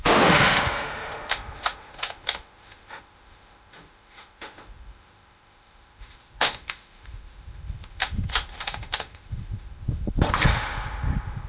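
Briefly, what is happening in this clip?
Suppressed Marlin XT-22 bolt-action .22LR rifle firing CCI subsonic rounds through an Apex suppressor.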